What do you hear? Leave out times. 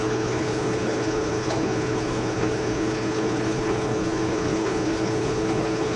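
Steady electrical hum from running lab equipment, two held tones over a faint hiss, unchanging throughout.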